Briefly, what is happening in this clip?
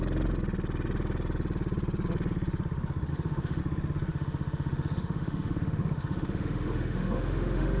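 Small ATV engine running steadily while riding along a bumpy dirt trail, heard from on board the machine.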